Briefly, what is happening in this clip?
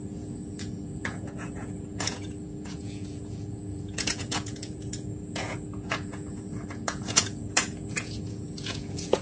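Scattered clicks and knocks of plastic and metal chainsaw parts being handled and fitted together as the saw's handle and body are reassembled.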